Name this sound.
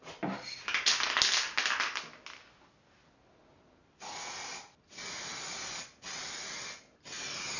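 drill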